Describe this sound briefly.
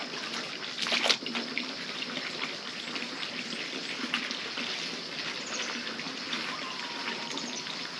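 Water trickling steadily.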